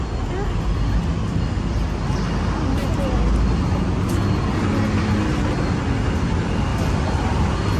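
Street traffic noise: a steady rumble and hiss of passing vehicles, with people talking faintly in the background.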